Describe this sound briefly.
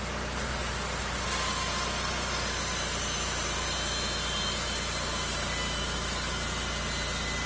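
Timberking 1220 band sawmill's gasoline engine running steadily while the band blade cuts thin siding boards from a southern yellow pine cant.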